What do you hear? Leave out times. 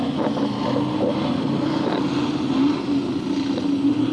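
V8 engines of winged BriSCA F1 stock cars running at steady revs as the cars cruise slowly around the track just after the finish.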